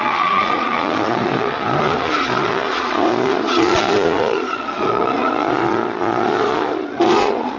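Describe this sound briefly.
Cars doing donuts: tyres squealing in a long, wavering screech over an engine revving up and down.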